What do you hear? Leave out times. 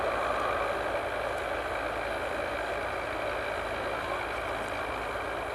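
Airbus A319-100 airliner noise.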